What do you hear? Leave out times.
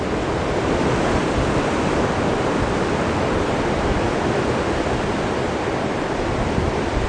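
Ocean surf breaking and washing up a sandy beach in a steady roar.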